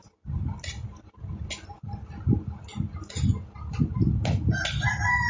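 Noodles being slurped and chewed, with short clicks of plastic forks on plates. Near the end a rooster crows once, one long call.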